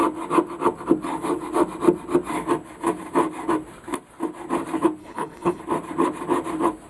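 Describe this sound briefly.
Hand rasp and file strokes shaving a softwood block: a long run of quick, hissy scraping strokes.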